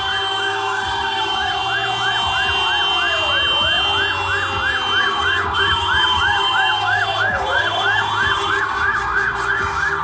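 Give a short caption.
Several fire engine sirens sounding together.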